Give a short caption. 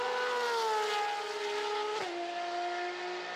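Ferrari FXX K's 6.3-litre V12 accelerating hard, its pitch climbing.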